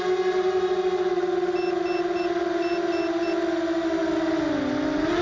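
Brushless motors of a 260-size FPV mini quadcopter (RCX 1804 2400KV) spinning 5x4 props, a steady high-pitched whine heard close from the onboard camera. The pitch sags about four and a half seconds in, then climbs sharply to its loudest just before the end as the motors spin up.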